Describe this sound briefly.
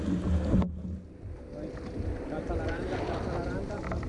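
Wind buffeting the microphone of a camera mounted on a sailboat's foredeck, with water rushing along the hull as the boat sails.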